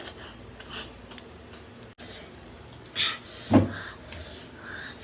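Close-up eating sounds of chicken curry being eaten by hand: quiet chewing and wet mouth noises, then a couple of short, sharp slurps from about three seconds in, the second the loudest.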